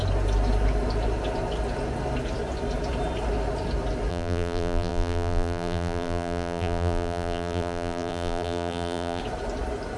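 Hot oil in a wok sizzling and crackling steadily as pieces of vegan mock-chicken dough deep-fry, over a low steady hum.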